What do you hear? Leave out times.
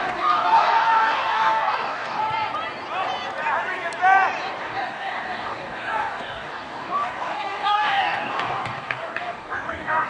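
Voices calling and shouting across a soccer field.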